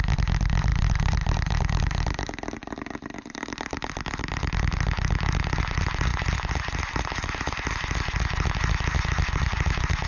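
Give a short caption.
Close-miked ASMR rubbing and brushing sounds with a heavy low rumble, as of something rubbed right against the microphone.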